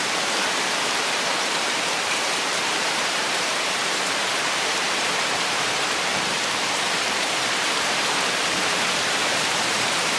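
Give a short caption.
Steady rain falling in a forest.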